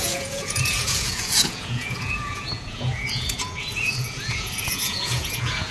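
Dry twigs and straw rustling and crackling as they are handled, with small birds chirping in short calls in the background.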